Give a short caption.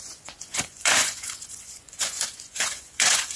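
Dry branches and brushwood rustling and crackling as they are gathered and laid on a pile. Scattered sharp snaps come through.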